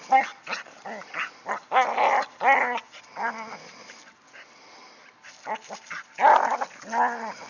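Border collie giving many short, quick barks and whines, with a gap of about a second and a half in the middle and the loudest calls near the end.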